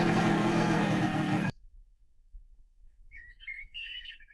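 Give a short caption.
Motorcycle engine running as the bike rides up the road, getting louder as it comes closer.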